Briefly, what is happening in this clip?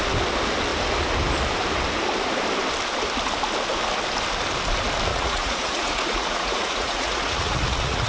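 Shallow rocky stream running over stones: a steady rush of water.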